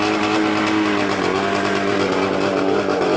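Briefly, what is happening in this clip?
A snowmobile's two-stroke engine, running through an open-can silencer, revved by hand so the torque-converter clutch grabs the belt and the pulleys change size.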